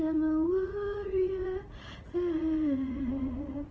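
A woman singing unaccompanied, holding two long notes with a short breath between them about two seconds in; the second note sinks slowly in pitch.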